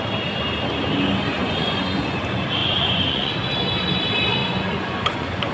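Steady outdoor town ambience: a continuous wash of noise over a low hum, with faint high thin tones that grow brighter about two and a half seconds in, and a single sharp click near the end.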